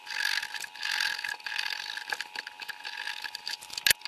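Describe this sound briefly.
Hand-stitching leather: needles pushed through the belt's buckle end and thread drawn tight, giving scratchy rustling and many small clicks, with the metal buckle clinking now and then.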